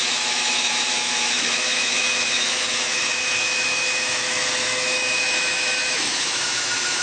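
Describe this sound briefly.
A RotoZip-style rotary cutting tool running at high speed as the spindle of a CNC router, cutting a board with a steady whine.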